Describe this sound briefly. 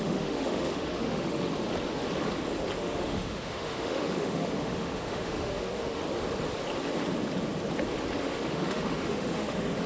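Steady rushing of river water pouring over a low dam and churning in the turbulent water below it.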